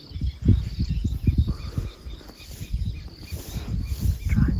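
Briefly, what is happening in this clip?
Outdoor bush ambience.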